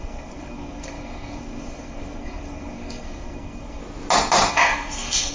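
A spoon stirring thick tomato sauce quietly in a stainless steel saucepan, then, about three and a half seconds in, two sharp taps of the spoon against the pot's metal rim in quick succession, with a brief clatter after them.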